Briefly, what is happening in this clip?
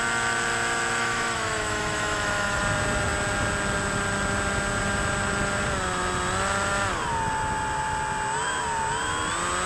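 Electric RC plane's motor and propeller whining, picked up by the plane's own onboard camera. The pitch holds steady.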